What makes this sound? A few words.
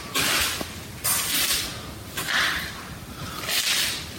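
handling noise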